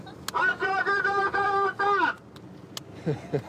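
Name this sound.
man shouting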